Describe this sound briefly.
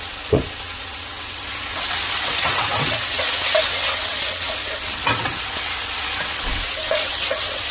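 Seafood and vegetables sizzling in a hot frying pan as they are stir-fried, tossed and stirred with a wooden spatula.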